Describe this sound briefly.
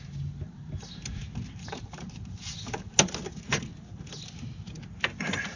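Rubber air intake tube being pulled and twisted loose from a K&N air filter assembly by hand: scattered knocks, clicks and rubbing of rubber and plastic.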